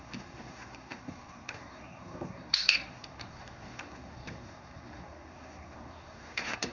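Sharp clicks and clinks: a close pair about two and a half seconds in, and a quick run of them near the end.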